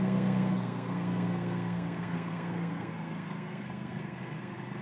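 Motor vehicle engine running at low speed, a steady hum that drops slightly in pitch and fades a little over the first three seconds.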